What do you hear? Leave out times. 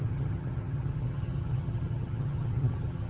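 Cessna 172's piston engine and propeller droning steadily inside the cockpit on approach to land.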